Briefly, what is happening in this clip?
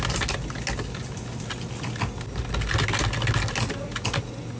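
Typing on a computer keyboard: fast runs of key clicks broken by short pauses, over a low steady hum.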